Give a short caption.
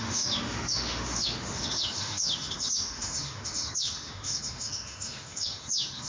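Caged saffron finch (canario criollo) singing: long runs of quick, high chirps, each a fast downward sweep.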